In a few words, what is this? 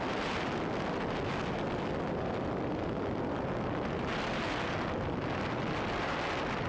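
wind noise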